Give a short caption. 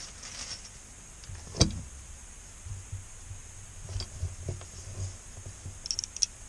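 Metal clicks and clinks of a hand crimping tool for battery-cable lugs being handled as a 25 mm die is fitted into its head, coming in short clusters.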